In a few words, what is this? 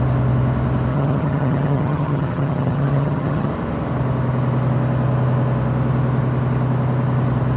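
boat engine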